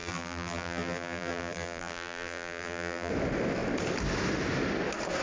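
Skateboard wheels rolling over a smooth concrete floor, a steady loud roar, broken by a few sharp clacks of the board.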